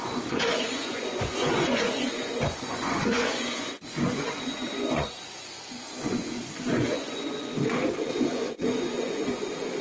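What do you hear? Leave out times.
Canister vacuum cleaner running with a steady hum and a thin high whine. Its floor nozzle and wand clack and knock sharply again and again as they are pushed over a rug and tiled floor.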